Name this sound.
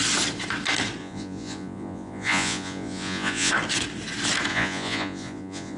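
book pages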